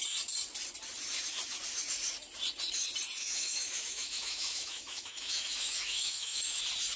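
Little egret chicks begging in the nest: a high, hissing chatter in uneven bursts, louder at the start and again near the end.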